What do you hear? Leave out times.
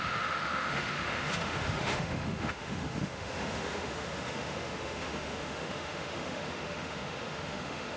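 Jeep Wrangler engines running at slow off-road crawling speed.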